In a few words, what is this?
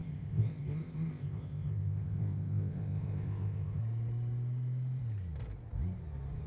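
motorcycle engine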